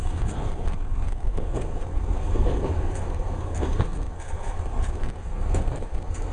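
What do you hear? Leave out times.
Running noise of a JR 383 series electric train, heard from inside the car as it rolls into a station.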